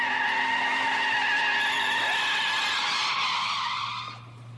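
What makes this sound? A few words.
tyre squeal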